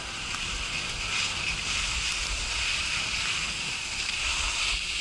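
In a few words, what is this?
skis on snow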